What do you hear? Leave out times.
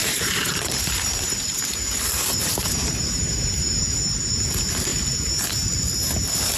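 Dry leaf litter rustling and crackling as gloved hands brush leaves aside and dig a mushroom out of the soil with a knife, with scattered sharp clicks of twigs and the blade.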